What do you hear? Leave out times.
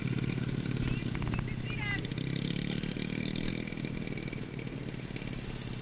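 Small dirt bike engine running, its pitch rising as the throttle opens and the bike pulls away, the sound fading as it moves off.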